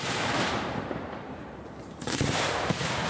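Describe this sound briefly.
Fireworks fired from ground mortar racks at close range.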